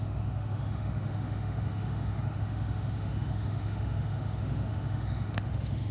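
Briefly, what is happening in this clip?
Inline skate wheels rolling over a concrete pier surface: a steady low rumble.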